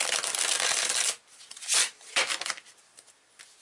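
A deck of blue-backed playing cards being riffle-shuffled: a fast run of flicking cards lasting about a second, then two shorter bursts of card noise as the deck is handled again.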